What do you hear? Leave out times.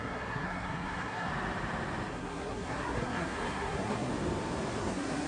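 Steady roar of a burning oil well blowout, mixed with the rushing hiss of water streams sprayed onto the fire.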